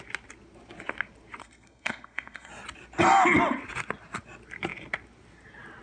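Plastic zip bag crinkling and clicking as a poured silver bar is handled and slid out of it, with a brief loud cough a little over two and a half seconds in.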